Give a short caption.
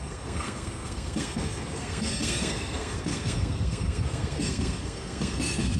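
Freight cars (covered hoppers and boxcars) rolling past at close range: a steady low rumble with the wheels clacking over rail joints.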